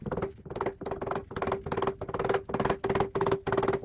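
Quick repeated rubbing strokes on wood, about three a second, with a steady low tone running under them.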